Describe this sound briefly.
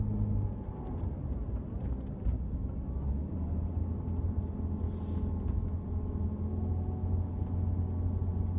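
Jeep Cherokee XJ engine droning steadily while the vehicle climbs a winding mountain road, heard from inside the cabin with low road rumble. The engine note steps down and back up in pitch several times as the engine speed changes.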